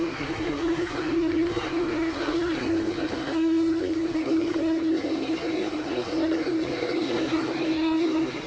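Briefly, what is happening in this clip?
Jet airliner engines running close by.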